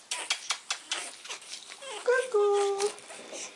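Pug puppies scuffling on the playpen mat, with a run of small clicks and scratches. About two and a half seconds in, a short held whine lasts about half a second.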